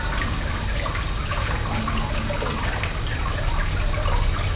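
Water trickling and dripping steadily from a garden fountain, over a low steady hum.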